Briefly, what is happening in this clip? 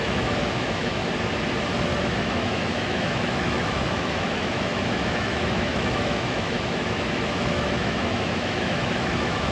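Superior Tempest car-wash dryer blowers starting up.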